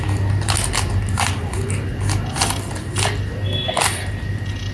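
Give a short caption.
Plastic 3x3 Rubik's cube being twisted by hand.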